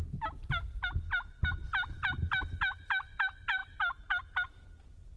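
Turkey yelping: a run of about fifteen evenly spaced yelps, three to four a second, lasting about four seconds, over a low rumble with a few thumps.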